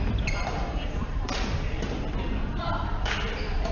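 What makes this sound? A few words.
badminton racket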